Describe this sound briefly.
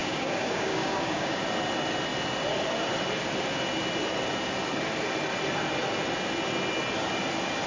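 DMG Gildemeister Twin 65 CNC lathe running: a loud, steady machine noise with several steady high whines over it.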